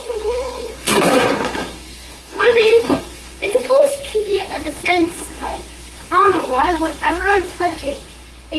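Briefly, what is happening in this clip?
Beyblade spinning tops launched into a plastic stadium.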